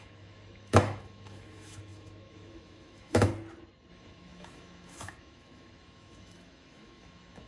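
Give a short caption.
A small cardboard box being handled and opened.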